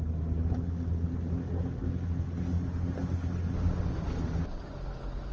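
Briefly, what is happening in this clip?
Jeep Cherokee XJ engine running under load, heard from inside the cab, as the Jeep pulls through a shallow stream crossing and up onto a dirt trail.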